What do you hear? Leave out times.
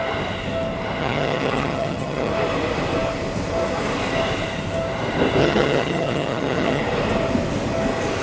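Japanese railway level crossing's warning bell ringing in a fast repeating ding while electric commuter trains run past over the rails.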